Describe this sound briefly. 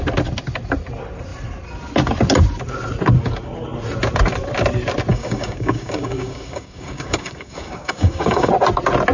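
Scattered clicks, knocks and rustling of hands working a car's plastic glove box into place and driving its screws.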